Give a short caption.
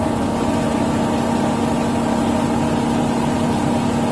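Bosch Serie 6 WAT28490NL front-loading washing machine in its spin-only cycle, the drum spinning at speed with a steady motor hum and whir.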